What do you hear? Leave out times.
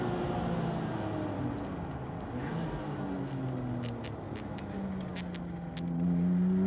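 Tuned Porsche racing engine heard from inside the cabin, accelerating hard.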